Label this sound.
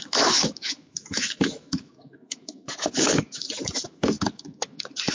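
plastic wrap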